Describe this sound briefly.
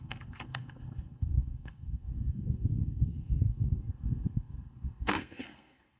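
Three sharp shots from a scoped PCP air rifle fitted with a muzzle brake.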